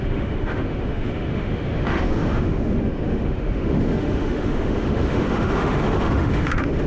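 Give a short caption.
Wind rushing over the microphone of a pole-held camera in paraglider flight.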